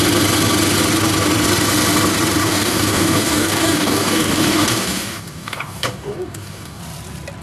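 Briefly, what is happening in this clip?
Ice-shaving machine running, its motor humming steadily while it shaves ice into a bowl.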